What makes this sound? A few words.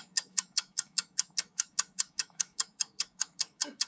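timer ticking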